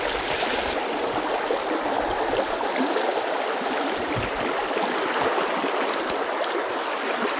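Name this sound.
river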